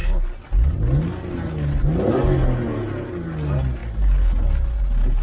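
BMW E46 M3's straight-six engine heard from inside the cabin, revving up and down as the car accelerates and lifts off, its pitch rising and falling several times.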